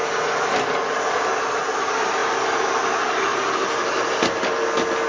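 Taurus Striker Mini robot vacuum running steadily, its motor and brushes giving a constant whirr with a steady mid-pitched hum, and a couple of light knocks about four and a half seconds in.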